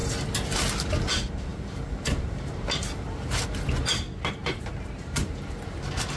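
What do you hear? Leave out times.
Heavy cleaver chopping a roast pigeon on a wooden chopping block: about fifteen sharp knocks at an uneven pace, over a steady low hum of the shop.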